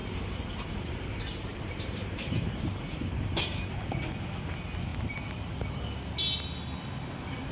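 Steady street traffic noise with a brief vehicle horn toot about two-thirds of the way through. A few sharp clinks from the stall's metal utensils rise above it.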